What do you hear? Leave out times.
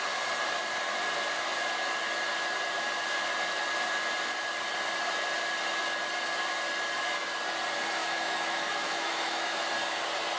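Handheld hair dryer running with a loud, steady rush of air and a faint high whine over it.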